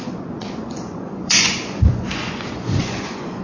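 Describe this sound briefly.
Handling sounds of a 3M 6200 half-face respirator being put on: a handful of scattered clicks and knocks as the mask and its head straps are pulled into place.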